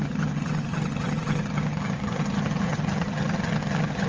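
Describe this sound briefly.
Seven-cylinder model radial engine running on the ground, its propeller turning.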